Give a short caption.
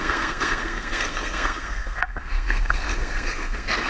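A snowboard sliding and carving down a packed snow slope, its edges scraping the snow in surges that swell and fade with each turn, over a steady low rumble of wind on the microphone.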